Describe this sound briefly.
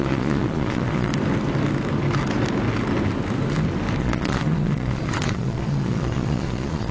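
Engine and road noise heard inside the cabin of a Seat Ibiza Cupra driven hard, the engine note rising and falling as the revs change through the bends. Short knocks and rattles are scattered through it.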